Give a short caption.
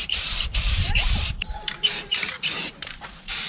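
Rust-Oleum camouflage aerosol spray paint can hissing in many quick short spurts, with a few longer sprays, as paint is sprayed onto the canoe's plastic hull.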